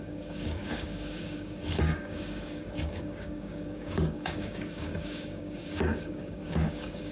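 A kitchen knife stabbing incisions into a raw veal joint, its blade knocking on a plastic cutting board: four sharp knocks a second or two apart, the last two close together.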